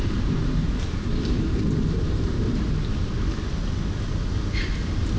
Soundscapes > Urban
Antwerp in the morning. Some traffic, pigions coeing. Recorded at 6am with 3DIO mic.